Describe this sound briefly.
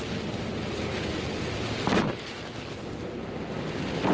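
Clear plastic wrap crinkling and rustling as gloved hands pull and bunch it, over a faint steady low hum.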